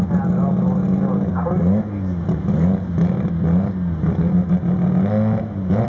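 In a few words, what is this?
drag car engine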